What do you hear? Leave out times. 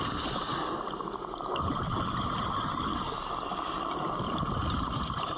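Underwater noise picked up by a diver's submerged camera: a steady rushing hiss with bubbling.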